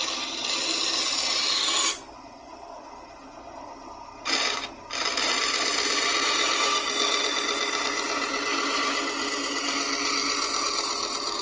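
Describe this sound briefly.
A Vevor 10-inch benchtop bandsaw cutting freehand curves in pine board. The blade's loud hiss through the wood comes in four passes. Between them the saw runs on quietly while the board is backed out and turned.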